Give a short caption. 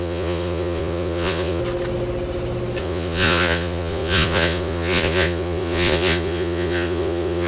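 Knife cutting cabbage on a cutting board: a few sharp knocks spread out.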